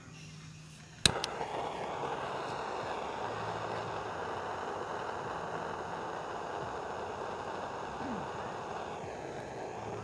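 A jet-flame torch lighter ignites with a sharp click about half a second in, then hisses steadily as its flame is held to split firewood kindling.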